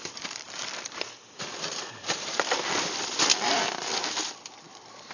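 Plastic trash bags crinkling and rustling as a gloved hand rummages through them, in a run of sharp crackles that dies down near the end.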